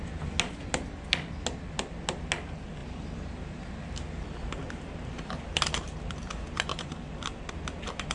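Irregular sharp clicks and taps of a screwdriver, a plastic wall plug and a plastic helmet holder being worked against a wall while the holder is fixed on; a spaced run of clicks early, a cluster about five and a half seconds in, and quicker clicking near the end.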